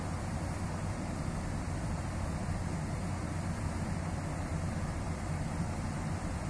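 Car ferry under way: the ship's engines make a steady low hum under an even rushing noise of wind and water.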